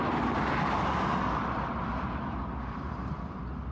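A road vehicle passing close by: tyre and engine noise swells to a peak about a second or two in and fades away. Underneath is a steady low rumble from the train's diesel locomotives.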